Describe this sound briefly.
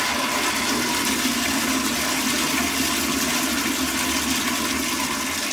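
1998 Kohler Wellcomme flushometer toilet flushing a load of toilet paper.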